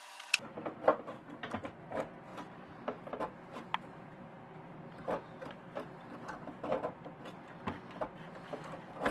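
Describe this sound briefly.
Hands and pliers working a cleaning brush through a crimped rubber hose in an opened KitchenAid coffee maker base: scattered small clicks, scrapes and light knocks of plastic and metal.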